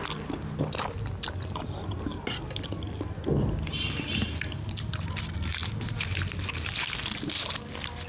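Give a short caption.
Close-up eating sounds of two people biting, chewing and tearing bhature (puffy deep-fried bread) dipped in chole curry: a dense run of small crisp clicks and wet mouth noises.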